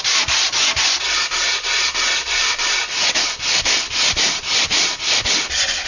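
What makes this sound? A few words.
sanding block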